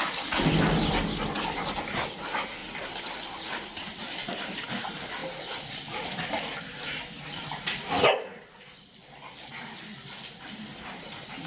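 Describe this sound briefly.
A group of dogs playing and scuffling together, with dog vocalisations throughout.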